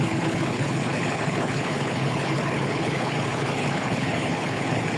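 Deutz AX 4.120 tractor's diesel engine running steadily, heard from inside the cab, with a faint steady tone that fades out about half a second in.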